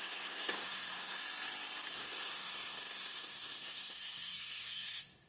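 Compressed-air blower on a hollow chisel morticer hissing steadily over the machine's motor hum, with a single knock about half a second in. The air hiss cuts off suddenly near the end, leaving the faint hum of the morticer.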